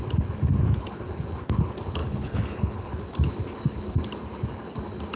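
Computer mouse clicks: about a dozen short, sharp clicks scattered irregularly, several of them in quick pairs.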